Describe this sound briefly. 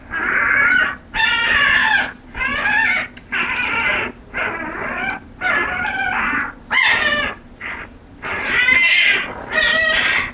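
Litter of young bulldogge puppies crying and squealing in a continuous run of short high-pitched cries.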